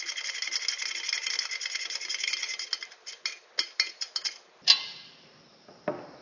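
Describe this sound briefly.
Small hand ratchet clicking rapidly as the retaining nuts on the back of a tail light housing are tightened.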